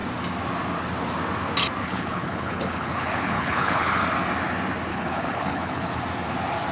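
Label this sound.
kitchen ambience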